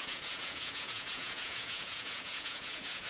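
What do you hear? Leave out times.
Hand sanding of a primed aluminum aircraft wing skin with 320-grit open-coat sandpaper pressed under a gloved palm.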